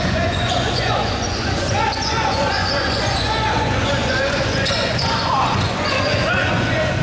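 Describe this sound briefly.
Indoor basketball game: the ball bouncing on the hardwood floor and sneakers squeaking in short, gliding squeals, with voices of players and onlookers, all echoing in a large gym hall.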